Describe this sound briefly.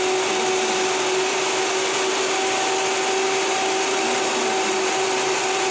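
High-powered countertop blender running at a steady speed, its motor holding one steady whine with a loud hiss as it blends a thick sauce.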